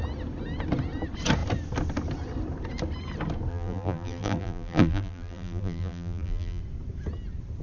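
Pedal-drive kayak under way: a steady low rumble with many faint little squeaks and a few sharp knocks, the loudest about five seconds in.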